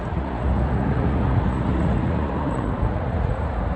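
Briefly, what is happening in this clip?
Steady street traffic and vehicle engine noise.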